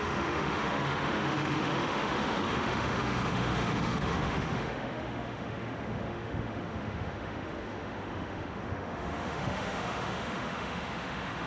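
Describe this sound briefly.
Steady road traffic noise, with car engines and tyres running.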